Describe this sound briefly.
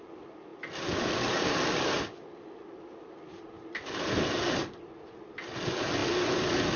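Sewing machine stitching a blouse side seam in four runs that start and stop abruptly.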